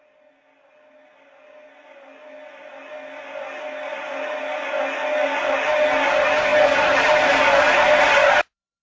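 Closing swell at the end of a hard-rock track: a rushing wash of noise over a steady low drone, growing from faint to loud over about eight seconds, then cutting off abruptly a second before the end.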